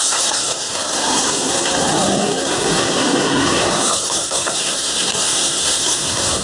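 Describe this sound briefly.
Chopped tomatoes, onions, peppers and garlic sizzling steadily as they sauté in hot oil in a metal wok, with the occasional scrape and clatter of a wooden spatula stirring them.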